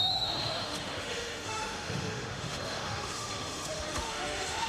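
Crowd noise echoing in a large hall: many voices calling and shouting from the seats and corners, with a few dull thuds mixed in.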